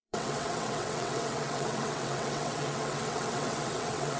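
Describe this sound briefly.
GLASS AGM universal mixer running with its cutting knife turning in the open stainless-steel bowl.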